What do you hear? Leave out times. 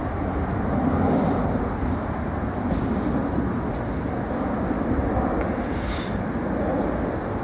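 Jet engine rumble of a Boeing 767-300F twin-engine freighter passing overhead on approach, slowly fading as the aircraft moves away.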